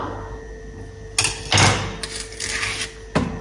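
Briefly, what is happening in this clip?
Kitchen handling sounds at a stone countertop.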